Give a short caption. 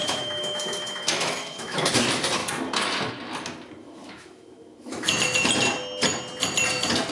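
1976 Gottlieb Surf Champ electromechanical pinball machine in play: its score chimes ring over rapid clattering clicks from the machine's switches, relays and solenoids. This comes in several bursts with short lulls between them.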